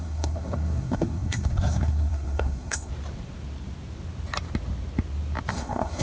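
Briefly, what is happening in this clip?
Camera tripod being handled and repositioned: scattered clicks and knocks.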